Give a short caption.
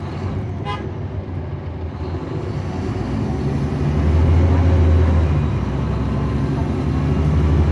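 Caterpillar C13 ACERT diesel engine and ZF 6HP594C automatic transmission of a 2009 NABI 40-SFW transit bus, heard from inside the cabin. The deep engine rumble swells as the bus pulls away and accelerates several times, and eases off in quieter stretches between.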